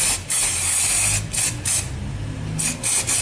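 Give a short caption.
Aerosol can of clear lacquer spraying in bursts.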